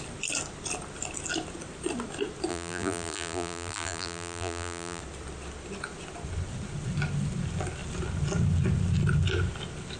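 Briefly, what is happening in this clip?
Whisk stirring an egg-yolk mixture in a glass bowl, with light scattered clicks and taps of the whisk against the glass.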